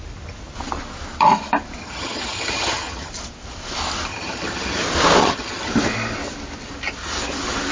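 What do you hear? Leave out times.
Tableware clinking during a meal.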